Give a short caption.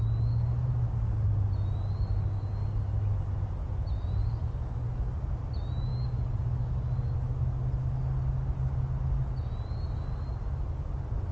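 Outdoor ambience: a steady high-pitched whine.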